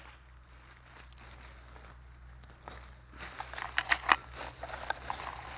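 Rustling and crackling of moss, dry leaves and twigs as a gloved hand works through the forest floor beside a porcini, turning into a run of sharp snaps and clicks in the second half, under a low steady rumble.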